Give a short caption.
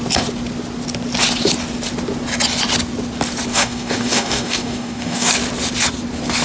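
Baseball cards being flipped through and slid off a hand-held stack one at a time, giving faint scattered clicks and rustles of card stock.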